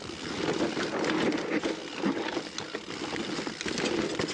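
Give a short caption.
Mountain bike riding down a rough, rooty trail: a steady rumble of tyres on dirt with dense, irregular clicks and rattles from the bike over roots and rocks.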